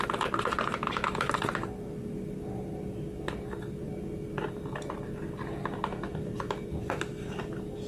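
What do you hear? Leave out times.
Plastic containers being handled.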